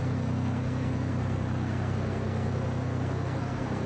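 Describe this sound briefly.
The THOR show truck's multiple supercharged engines idling steadily.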